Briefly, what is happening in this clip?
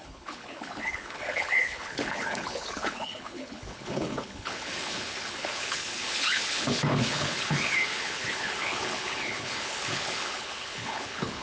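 Canoe being paddled: the paddle dipping and splashing, water dripping, and a couple of sharp knocks on the hull.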